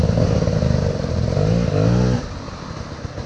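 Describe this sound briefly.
Motorbike engine revving up and dropping back several times.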